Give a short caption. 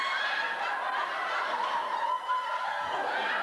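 Audience laughing, many people chuckling and laughing at once, kept up steadily.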